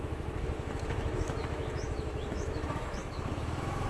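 Motorcycle engine running at low speed with a steady rumble from wind and the rough dirt road. A few faint high chirps sound around the middle.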